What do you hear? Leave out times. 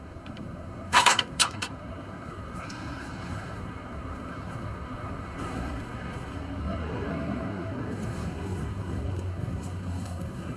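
Scattered metallic clicks and clinks of hand tools and parts being worked at the underside of an automatic transmission while the pan and filter are reinstalled, over a steady low hum.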